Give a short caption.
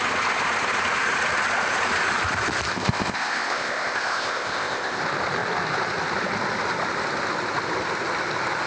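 Small waterfall pouring over a brick-and-rock ledge and splashing right at the microphone.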